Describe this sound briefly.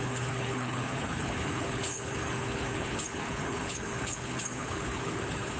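Steady machine hum and rushing noise of a thermal-bonded wadding production line's fibre-feeding machinery.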